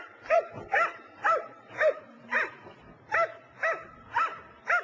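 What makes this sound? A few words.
dog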